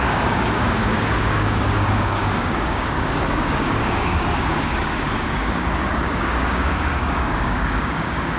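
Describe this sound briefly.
Road traffic on a busy town avenue.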